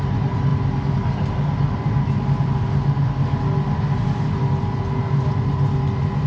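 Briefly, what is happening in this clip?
Kelana Jaya line driverless LRT train, a linear-induction-motor car, heard from inside at the front as it pulls out of a station and runs along the elevated track. A steady running rumble is overlaid with a steady electric whine.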